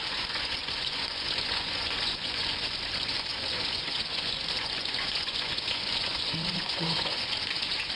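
Batter-coated capelin fillets frying in hot oil in a frying pan: a steady, dense sizzle of fine crackling pops.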